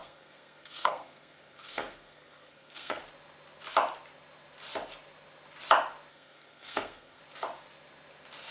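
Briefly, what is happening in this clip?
Global santoku knife dicing a half onion on a wooden cutting board: a string of crisp cuts, each ending in a knock of the blade on the board.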